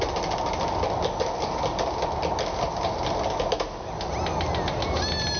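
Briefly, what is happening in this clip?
Tap shoes striking wooden boards in fast, continuous rhythmic taps from two dancers, over a steady rumble of subway station noise.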